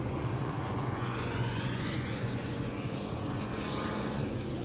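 A field of dirt modified race cars' V8 engines running together around the track. One car's engine note rises and then falls as it passes.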